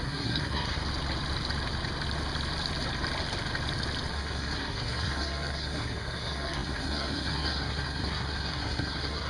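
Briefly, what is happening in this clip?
Outboard motor running steadily at low trolling speed, an even low hum with no change in pitch.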